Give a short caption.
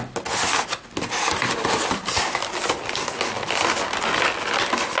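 A cardboard trading-card collection box and its clear plastic tray being handled and opened.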